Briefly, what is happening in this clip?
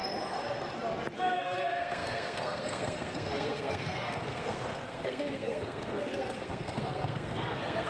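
Indoor ultimate frisbee play on a wooden sports-hall floor: players' shoes squeaking and thudding on the boards, with players calling out and spectators talking throughout.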